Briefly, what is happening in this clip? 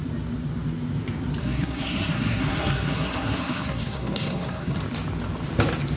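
Shallow frying in a pan of oil on a stovetop, with a faint sizzle, scattered clinks of a metal ladle against the pans, and a steady low hum underneath.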